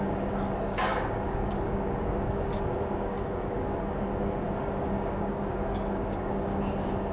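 Steady hum of ship's machinery with a constant noise haze, and one sharp knock about half a second in, followed by a few faint ticks.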